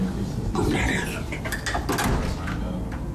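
A short rustle about half a second in, then a few light clicks and knocks around one and a half seconds in, over quiet room tone.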